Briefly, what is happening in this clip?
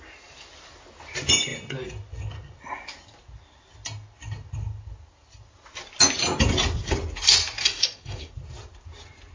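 A brass-unioned circulating pump and its metal fittings being handled, giving irregular metal clinks, knocks and rattles, with a few louder knocks.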